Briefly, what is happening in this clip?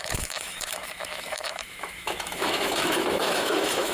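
Knocks, clatter and scuffling as people run away on foot and the handheld camera is jostled and grabbed.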